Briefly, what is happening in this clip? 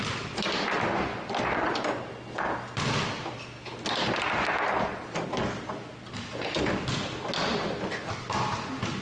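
Foosball table in play: the hard ball struck by the plastic men and banging off the table's walls, with the steel rods knocking as they are slammed and spun. An irregular, rapid run of sharp knocks and thuds.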